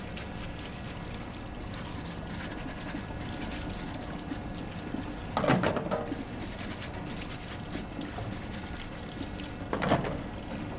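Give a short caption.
Tap water running steadily into a stainless steel sink while a crab is scrubbed clean under it with a brush. A handful of short knocks and scrapes stand out.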